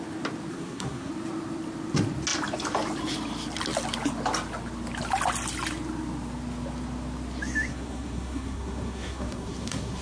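Water sloshing and small splashes against an aluminium boat hull as an alligator swims alongside, with scattered sharp clicks and knocks. A faint steady low hum runs underneath.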